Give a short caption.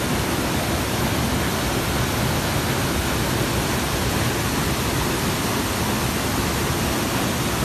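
Dry Falls, a tall waterfall on the Cullasaja River, heard up close from behind the falling water: a loud, steady, unbroken rush of water crashing down.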